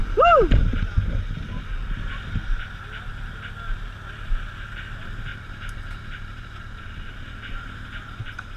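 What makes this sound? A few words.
motorcycle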